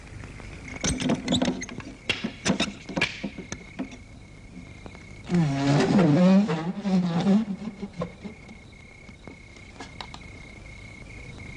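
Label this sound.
cricket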